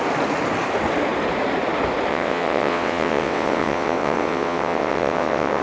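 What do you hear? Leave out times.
Clear spring-fed stream water rushing and splashing over rocks and a low stone ledge, a steady, even flow sound.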